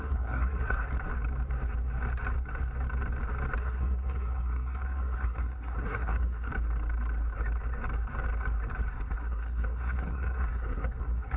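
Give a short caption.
ATV engine running steadily as the quad rides a bumpy dirt trail, a low drone with frequent small knocks and rattles throughout.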